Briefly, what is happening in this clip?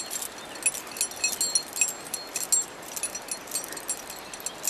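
Metal climbing gear clinking and jingling irregularly with each step, short bright rings scattered through.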